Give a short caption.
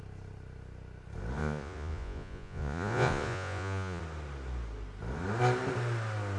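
Audi A7 (C8) engine revved repeatedly through an aftermarket titanium mid-pipe and valved catback exhaust with the valve open, each rev climbing and falling back.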